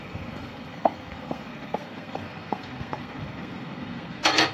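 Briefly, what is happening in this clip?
Metal spoon and steel cookware scraping and clinking as a thick cooked coconut-and-sugar mixture is turned out of the pan onto a steel plate.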